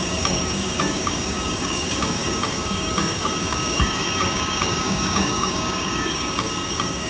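Steady vehicle ride noise: a low rumble under a constant high whine, with a faint tick repeating a few times a second.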